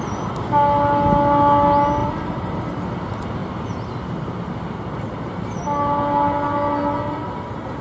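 WAP7 electric locomotive's horn sounding two blasts about five seconds apart, each about a second and a half long, over a steady low rumble.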